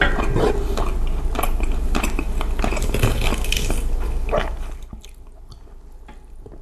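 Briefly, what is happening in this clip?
Close-miked chewing and wet mouth sounds of a person eating spiced rice by hand.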